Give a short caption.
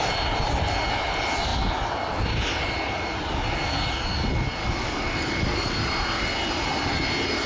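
A-4N Skyhawk jets taxiing past at taxi power, their Pratt & Whitney J52 turbojets giving a steady high-pitched whine over a rumble.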